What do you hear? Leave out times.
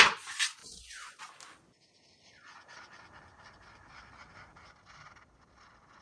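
Paper pages of a paperback coloring book being turned and handled, a quick run of rustles and flaps.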